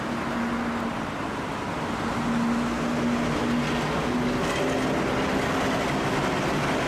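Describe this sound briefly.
Street traffic at an intersection: cars passing as a Tosaden streetcar runs through.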